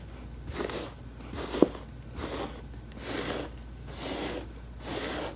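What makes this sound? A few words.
brush on fur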